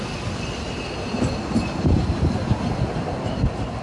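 750 mm narrow-gauge passenger coaches rolling slowly past, their wheels knocking irregularly over the rail joints, with a heavy thump about one and a half seconds in and another later on. A faint high wheel squeal runs beneath.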